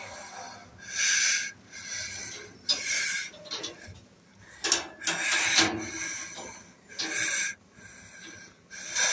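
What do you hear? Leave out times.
Wheezy, noisy breathing close by.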